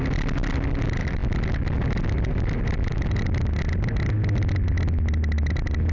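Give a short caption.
Ariel Atom's engine running hard at speed, its note rising and falling through gear changes, with heavy wind buffeting on the microphone of the open cockpit.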